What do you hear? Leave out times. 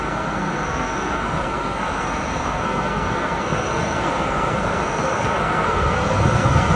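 A JR Hokkaido electric train approaching the station.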